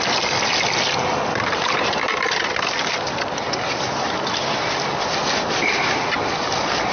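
Hydraulic cement being mixed with water in a plastic bucket with a flat wooden stick: irregular knocks of the stick against the bucket and scraping strokes through the wet mix.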